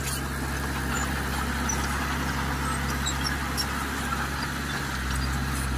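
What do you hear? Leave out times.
Bulldozer's diesel engine running steadily under load, with a squealing haze from the working machine and a few sharp clicks or knocks.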